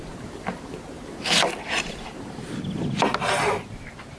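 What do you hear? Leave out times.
Kitchen knife slicing through oranges onto a wooden cutting board.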